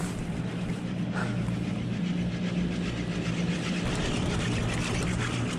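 Chairlift running: a steady low mechanical hum under a rushing, rattling hiss that swells about three and a half seconds in and eases off near the end.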